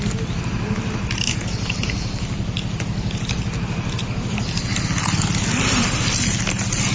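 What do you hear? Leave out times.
Cat chewing and tearing at raw meat, with scattered short wet clicks of eating over a steady low hum.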